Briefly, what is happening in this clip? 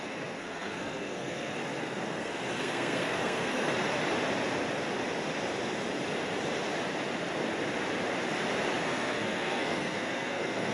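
Ocean surf.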